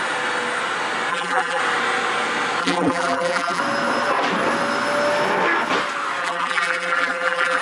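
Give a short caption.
SHARP EC-KP7F-A stick vacuum cleaner running steadily with its floor nozzle sucking at a thin cotton child's blouse. Its whine shifts in pitch several times as the cloth is drawn onto the nozzle.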